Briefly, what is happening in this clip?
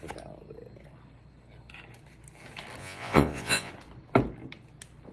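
Dishes and cutlery clinking and knocking as ribs are served from a glass baking dish onto a plate. A few sharp knocks stand out.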